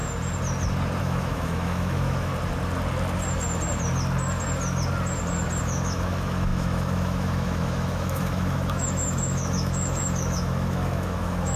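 Small outboard motor pushing an inflatable dinghy, a steady low hum that holds even throughout. A songbird sings short, high, falling phrases over it every few seconds, and there are two brief knocks, about half a second in and about six and a half seconds in.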